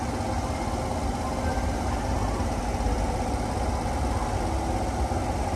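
Hanshin 8000-series electric train standing at the platform, its onboard equipment giving a steady hum with faint steady tones over a low rumble.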